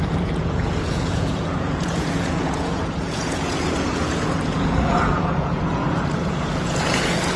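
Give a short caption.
A steady low motor drone, with wind on the microphone and water noise over it and a few short rushes of noise.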